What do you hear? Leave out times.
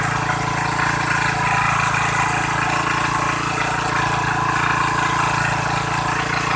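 Small portable generator's single-cylinder OHV petrol engine starting and running.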